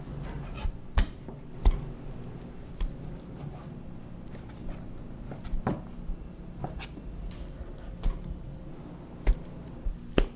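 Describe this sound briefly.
Kitchen knife slicing raw beef on a plastic cutting board, with irregular sharp taps as the blade meets the board, over a steady low hum.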